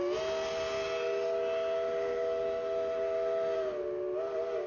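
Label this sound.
steam whistle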